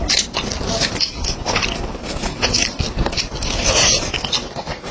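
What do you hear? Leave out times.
Close-miked eating sounds: wet chewing and biting of chili-coated roast chicken, with crackly scraping as plastic-gloved hands pull the meat apart.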